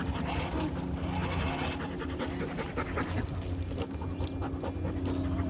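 A dog panting close to the microphone.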